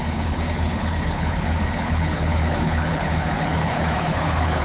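A Class 159 diesel multiple unit's underfloor diesel engines running under power as the train pulls away from the platform, with the rumble of its wheels on the rails. A steady low drone that grows slightly louder as the coaches pass.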